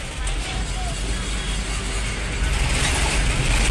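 Bus engine rumbling with road noise, heard from inside the bus cabin up by the driver's seat. It grows louder in the second half.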